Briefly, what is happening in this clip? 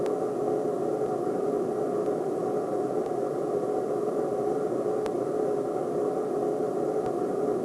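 Steady hiss with a faint low hum, the noise floor of an old 16 mm film soundtrack, even throughout with no bangs or changes.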